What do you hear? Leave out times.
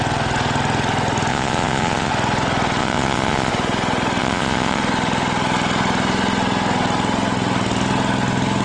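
Engine of a small 1960s Essick road roller running steadily as the roller is driven.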